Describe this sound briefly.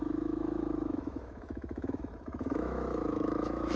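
Kawasaki dirt bike engine running on the trail.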